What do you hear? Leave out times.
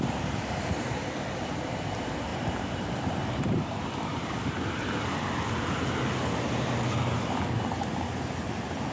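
Steady city traffic noise.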